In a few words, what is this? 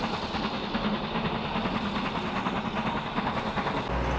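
steam locomotive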